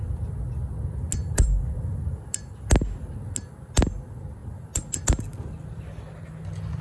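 Automatic-transmission shift solenoid clicking as 12 volts is tapped to it on a bench test of whether its valve moves: about nine sharp clicks at uneven intervals, over a steady low hum.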